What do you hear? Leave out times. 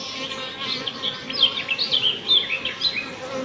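A songbird singing two phrases of rapid, high repeated notes that run into falling slurred notes, over a faint steady hum of honeybees around open hives.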